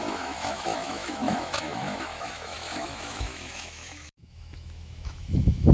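A hooked fish thrashing at the surface of a pond, splashing water as it is pulled in on a rod and line. After a sudden break about four seconds in, louder low rumbling and thumps take over near the end.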